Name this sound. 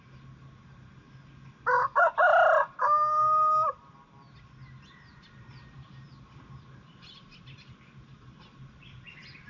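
rooster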